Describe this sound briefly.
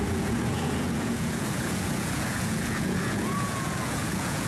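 Many pressurised water jets from a pipe-frame truck-wash shower spraying hard onto a pickup truck's body: a steady, loud rushing hiss of water.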